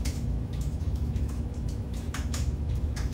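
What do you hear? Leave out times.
Computer keyboard keys clicking in scattered, irregular taps over a low steady hum.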